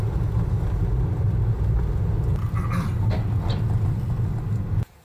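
Road and engine noise inside a moving car's cabin: a steady low rumble that cuts off abruptly near the end, leaving a much quieter outdoor background.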